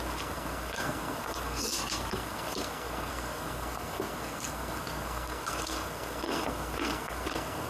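Metal chopsticks clicking and tapping against ceramic bowls and plates as food is picked up, in scattered single clicks with a few louder brief clatters and eating noises.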